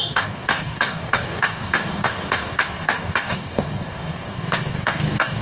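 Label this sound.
hammering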